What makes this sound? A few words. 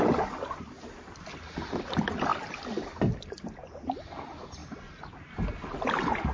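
kayak paddle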